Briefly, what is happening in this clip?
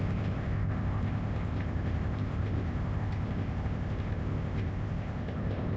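Valtra T174D tractor's six-cylinder diesel engine running steadily under load as the tractor drives with its front snow plough.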